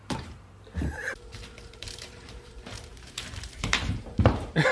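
A few dull thumps and light taps in a small room. Near the end, a beat of regular drum strikes starts.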